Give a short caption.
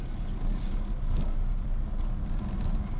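Wind buffeting the microphone of a camera on a moving bicycle: a loud, steady low rumble.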